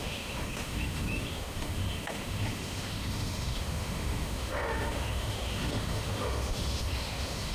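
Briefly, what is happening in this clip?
Birds calling around the lake, with repeated rapid trills and sweeping calls.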